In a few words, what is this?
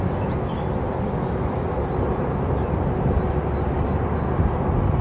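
ambience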